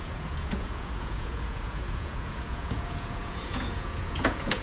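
Steady low background rumble, with a few sharp knocks about four and a half seconds in.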